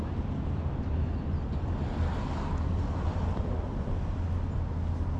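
Steady low rumble of street traffic, swelling about two seconds in as if a car passes.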